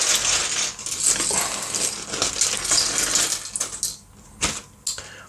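Small plastic LEGO pieces clattering onto a desk and being spread out by hand after being emptied from a bag. The clatter lasts about four seconds, followed by a few separate clicks near the end.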